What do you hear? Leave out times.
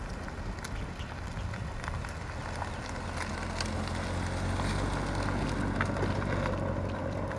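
Supercharged 6.2-litre LT4 V8 of a Corvette Z06 running at low speed as the car rolls slowly past.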